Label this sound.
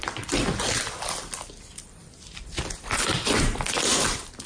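slime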